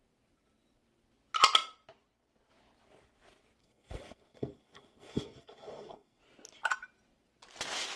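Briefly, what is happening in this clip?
Metal candle tins clinking and being set down on a desk a few times.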